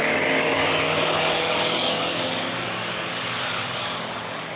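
KitFox Series 7 Super Sport light aircraft flying away after a low pass. Its propeller engine drone slides slightly lower in pitch and fades steadily.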